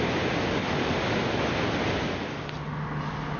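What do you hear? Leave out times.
Steady rush of a waterfall on the Passaic River.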